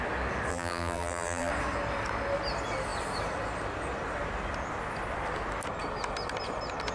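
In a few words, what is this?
ambient noise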